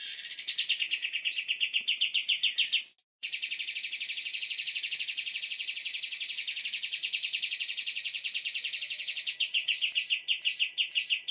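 A songbird singing a long, fast, high trill of many notes a second. It breaks off briefly about two and a half seconds in, then runs on without a pause and turns into a slower string of separate notes near the end.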